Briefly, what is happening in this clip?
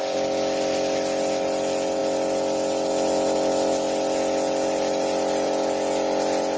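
Air compressor running steadily with a constant hiss of air, supplying an HVLP spray gun.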